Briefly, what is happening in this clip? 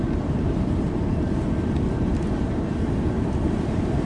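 Freight cars of a slow-moving manifest train rolling past, a steady rumble with a few faint sharp clicks from the wheels and couplers.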